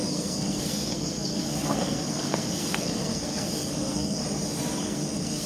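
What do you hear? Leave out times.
Steady high-pitched chorus of insects with a faint regular pulse, over a low steady hum.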